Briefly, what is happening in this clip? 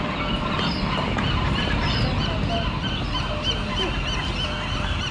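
Many birds calling continuously, with short squawking calls overlapping one another, over a steady low rumble.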